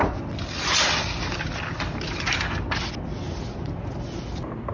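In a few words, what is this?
paper handling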